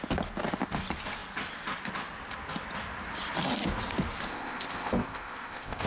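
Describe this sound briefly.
Cardboard shipping box being opened and handled by hand: scattered knocks, taps and rustles.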